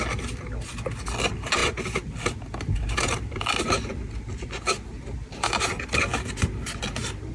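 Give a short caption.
Stiff cardstock box pieces being handled, folded and pressed together by hand: scattered rustles, rubs and scrapes of paper with small sharp taps.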